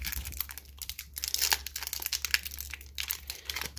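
Thick foil booster-pack wrapper crinkling and crackling in the hands as it is twisted and pulled at to tear it open; the wrapper resists and does not open.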